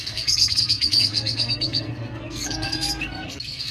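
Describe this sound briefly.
Caged lovebirds and parrots chirping and chattering in rapid high bursts.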